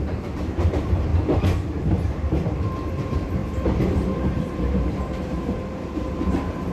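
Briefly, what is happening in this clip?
Metro train running at speed, heard from inside the carriage: a steady low rumble of wheels on rail with a few sharp knocks.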